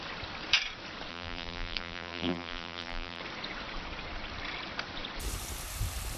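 French fries deep-frying in hot vegetable oil: a steady sizzle with scattered crackles and pops.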